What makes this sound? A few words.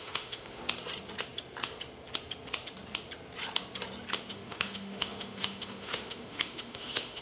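spatula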